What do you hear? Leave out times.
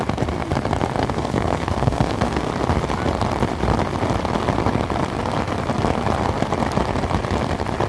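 Steady rain, a dense, even patter of drops that doesn't let up.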